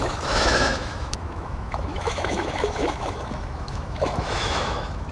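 A small hooked mirror carp splashing at the water's surface, played out and ready for the net: faint splashing about half a second in and again about four and a half seconds in.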